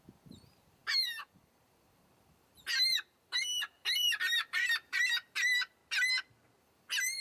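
Ring-billed gull calling: one call about a second in, then a fast run of about eight calls, roughly three a second, and one more near the end.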